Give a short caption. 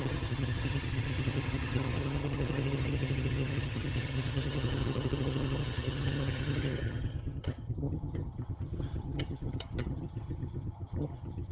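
Small air-cooled dirt bike's engine running under way at a fairly steady pace.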